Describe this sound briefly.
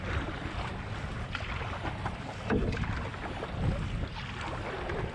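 Wind buffeting the microphone over water splashing and lapping as a canoe is paddled.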